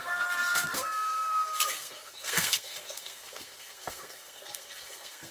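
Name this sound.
rooster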